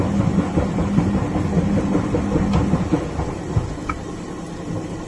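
Bompani BO27027 washer-dryer in its wash cycle: the drum motor hums as the drum turns, with wet laundry and sudsy water sloshing. The sound eases off over the last couple of seconds as the drum tumble slows.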